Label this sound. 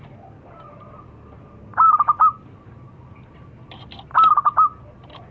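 zebra dove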